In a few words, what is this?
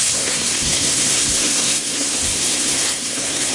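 frying food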